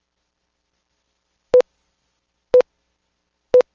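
Countdown leader beeps on a programme segment slate: three short, identical, pitched beeps exactly one second apart, starting a little under two seconds in.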